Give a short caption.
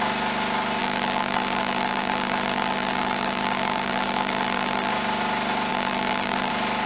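Whitehead petrol generator's engine running steadily at a constant speed.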